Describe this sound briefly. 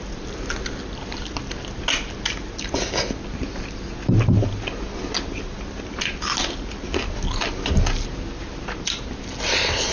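Close-miked mouth sounds of a person eating by hand: chewing, biting and crunching at intervals, with squelching as rice and curry are mixed on a steel plate.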